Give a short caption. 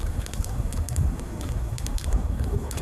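Wood fire of split logs burning in an open fire stand, crackling with frequent sharp pops over a low, steady rumble.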